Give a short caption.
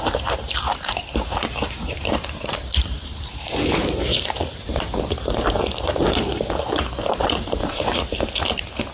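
Close-miked biting and chewing of a cream-filled flaky layered pastry: the crust crunches with many small sharp crackles between soft chews of whipped cream.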